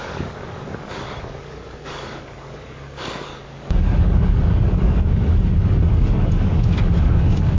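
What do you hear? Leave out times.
Car driving, heard from inside the cabin.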